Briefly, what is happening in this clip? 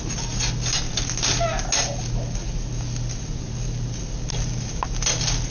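A kitchen utensil clicking, knocking and scraping irregularly in a pan on the stove, with a few brief voices.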